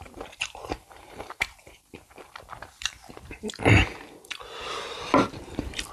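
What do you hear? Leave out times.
Close-miked chewing of rice and beef curry eaten by hand: irregular wet mouth clicks and smacks.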